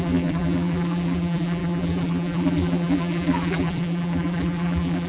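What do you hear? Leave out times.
Heavy engine idling steadily with a low, even hum.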